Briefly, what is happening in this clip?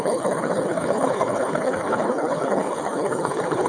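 Cargo helicopter hovering close by with a load on a long line.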